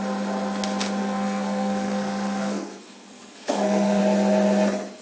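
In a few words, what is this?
conveyor motor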